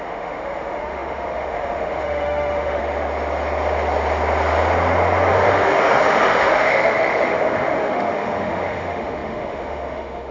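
Off-road SUV driving through shallow water past the listener: its engine hums under the rush and splash of water thrown up by the wheels. It grows louder as it comes close, loudest about six seconds in, then fades as it drives off.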